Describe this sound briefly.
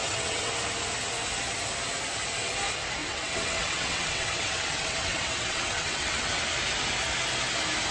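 Band sawmill blade running through a large teak log, a steady hissing noise. Its texture shifts abruptly a few times.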